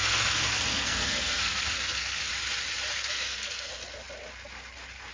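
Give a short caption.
Dry chicken feed poured from a plastic bucket into a hanging plastic poultry feeder.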